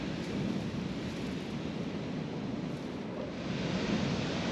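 Surf breaking and washing on a shingle beach in a big swell: a steady rushing hiss that swells louder about three and a half seconds in.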